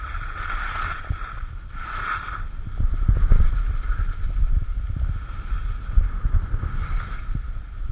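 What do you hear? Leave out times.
Skis scraping and hissing over packed snow during a downhill run, with wind rushing on the camera's microphone: a steady rumbling hiss that swells and eases with speed.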